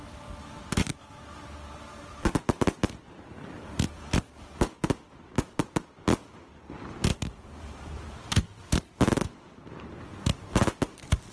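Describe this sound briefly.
Aerial firework shells bursting.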